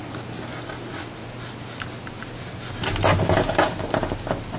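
Small clicks and scrapes of hands working a joint between two pieces of N scale track, the metal rails and rail joiner clicking as the joint is flexed to test it: the solder has not taken. Quiet with a faint low hum at first, then a run of sharp little clicks from about three seconds in.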